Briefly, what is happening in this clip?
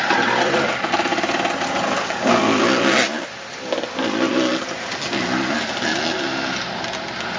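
Motocross dirt bike engines riding the track, revving up and down repeatedly as the riders work the throttle through turns and jumps.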